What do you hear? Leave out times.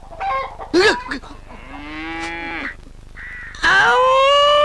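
A man wailing in comic crying.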